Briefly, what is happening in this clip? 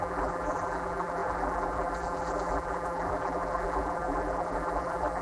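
Steady, even background hiss of an open winter outdoors, with a few faint, short, high bird chirps scattered through it.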